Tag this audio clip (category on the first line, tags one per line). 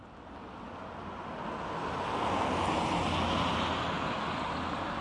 Soundscapes > Urban
car
vehicle
traffic